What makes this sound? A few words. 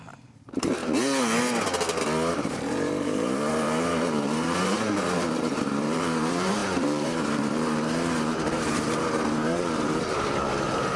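dirt bike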